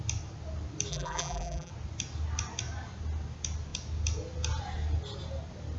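Computer mouse clicking, about ten sharp single clicks at uneven intervals, as a trading chart is stepped forward bar by bar.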